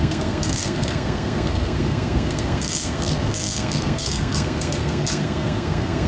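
Ratchet of a piston ring compressor being tightened by hand: several short runs of rapid clicks over a steady low shop hum.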